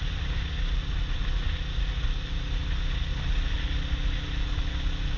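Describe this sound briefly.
Suzuki GS500E's air-cooled parallel-twin engine running steadily under way, with wind rushing over the camera microphone.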